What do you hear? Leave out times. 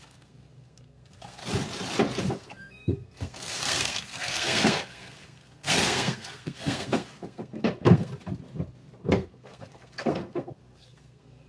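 Close handling noise: irregular rustling and scraping in spells.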